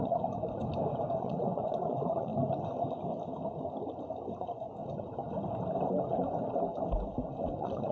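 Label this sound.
water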